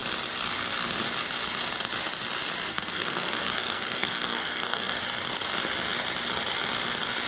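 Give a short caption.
Chicago Electric 120-volt AC welder laying a weld bead, joining a cut horseshoe arm into the groove of a horseshoe snowman.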